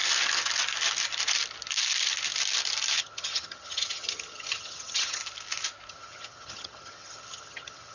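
Plastic-covered diamond painting canvas crinkling and rustling under hands pressing and smoothing it flat. It is loudest in the first three seconds, then a few fainter rustles die away.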